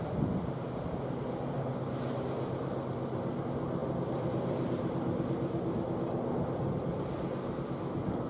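Steady low drone of the passenger ferry Barfleur's engines as the ship sails past, over the rush of wind and water.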